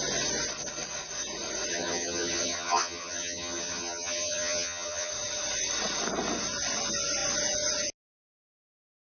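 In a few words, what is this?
hiss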